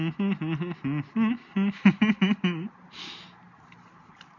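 A man humming with his mouth closed while savoring a piece of chocolate: one long held 'mmm', then a quick string of short hums going up and down in pitch, and a breath about three seconds in.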